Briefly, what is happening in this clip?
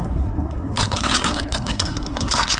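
Fishing tackle being handled in a kayak as a soft-plastic lure is changed: three spells of rustling, clicking and scraping, with quieter gaps between them.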